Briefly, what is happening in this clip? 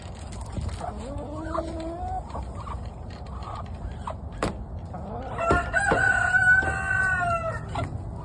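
Domestic chickens clucking and calling.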